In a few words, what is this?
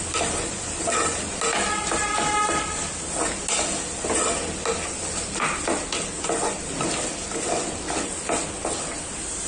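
stirring pot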